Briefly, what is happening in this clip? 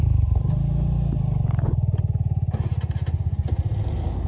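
Suzuki Access 125 scooter's single-cylinder four-stroke engine idling with a fast, even putter, with a few sharp knocks and clicks.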